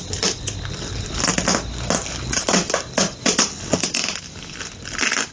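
Clear plastic shipping-label pouch being peeled off a cardboard box: irregular crinkling and crackling of plastic with short tearing sounds as the adhesive lets go.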